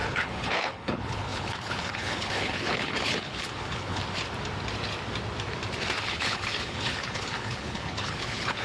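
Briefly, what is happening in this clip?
Thin nitrile gloves crinkling and rustling as they are pulled on by hand, with a few sharp clicks and knocks from handling things on the bench.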